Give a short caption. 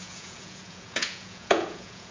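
A pan of tomato sauce with meatballs simmering with a soft, steady sizzle.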